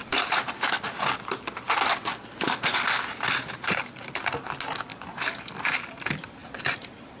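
Stiff clear plastic clamshell packaging crackling and clicking as it is handled and pried open, in a rapid, irregular run of sharp crinkles.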